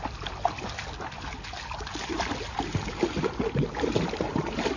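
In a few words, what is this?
dog splashing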